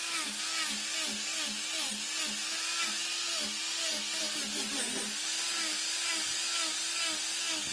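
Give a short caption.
Angle grinder with a sanding disc running against wood, its motor pitch wavering up and down as it is pressed into the work.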